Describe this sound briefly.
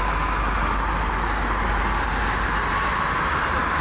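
Passenger train rolling past: a steady rumble and rail noise, with a thin steady whine running through it.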